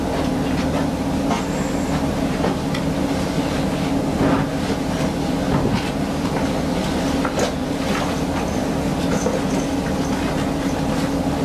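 A steady mechanical hum, like a fan or air conditioner, with rustling fabric and light knocks as clothes and jackets are pulled out and tossed onto a bed.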